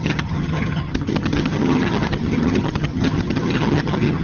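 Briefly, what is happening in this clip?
Aerial fireworks display: shells launching and bursting in a rapid, continuous barrage of bangs.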